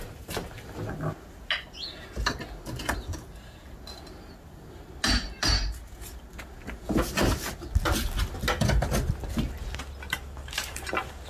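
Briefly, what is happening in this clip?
A stucco wall section under a window opening being pushed out.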